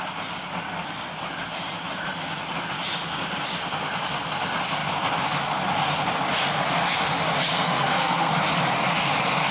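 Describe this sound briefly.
Steam locomotive hauling a passenger train, working hard with heavy exhaust. It grows louder as it comes near.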